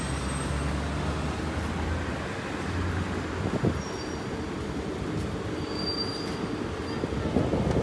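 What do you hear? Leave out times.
City road traffic.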